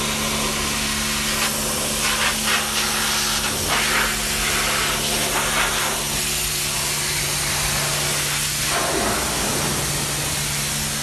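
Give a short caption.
High-pressure washer jet spraying water onto a car's wheel, tyre and body panels: a loud, steady hiss of water over a steady low hum.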